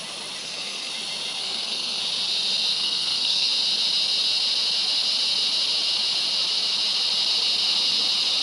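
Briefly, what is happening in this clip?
Insects buzzing.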